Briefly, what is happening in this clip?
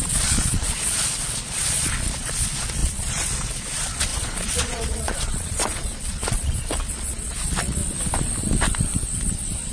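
Footsteps on bare rock and dry grass, irregular clicks and scuffs, over a low wind rumble on the microphone, with a thin steady high-pitched tone throughout.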